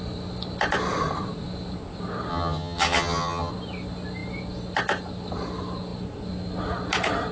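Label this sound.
computer mouse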